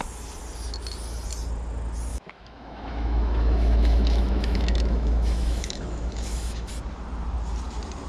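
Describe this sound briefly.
Aerosol spray-paint can hissing in many short bursts as lines are sprayed onto a brick wall.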